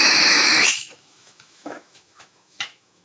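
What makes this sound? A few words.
hiss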